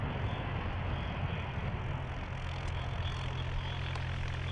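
F-35B Lightning II's F135 jet engine and lift fan running loud in STOVL mode as the jet hovers and lets down vertically onto the runway. About two seconds in, the low drone under the roar turns steady.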